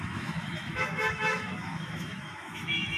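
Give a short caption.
Street traffic.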